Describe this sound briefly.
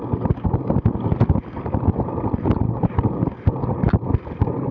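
Cyclocross bike ridden over bumpy grass and picked up by an action camera mounted on the bike: a steady rumble with dense rattling and knocks from the bike and mount, over wind noise.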